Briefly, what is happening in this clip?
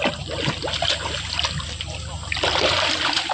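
Water splashing and trickling.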